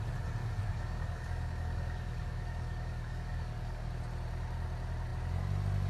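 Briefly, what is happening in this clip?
1999 Yamaha YZF-R6 600 cc inline-four engine heard onboard in a tunnel.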